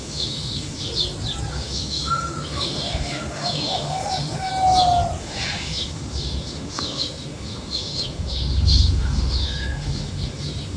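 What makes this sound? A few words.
bird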